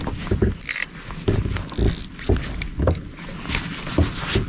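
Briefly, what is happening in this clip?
Scattered clicks, knocks and low thumps of fishing tackle being handled aboard a small boat.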